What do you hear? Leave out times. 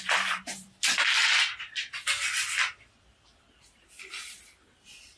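Bamboo poles scraping and knocking against a tiled floor in several short bursts.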